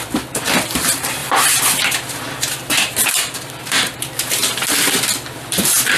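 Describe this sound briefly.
Hands unboxing a large cardboard shipping box: packing tape being peeled, cardboard flaps scraping and packing material inside rustling and shifting, in irregular scrapes, crinkles and knocks. A faint steady low hum runs underneath.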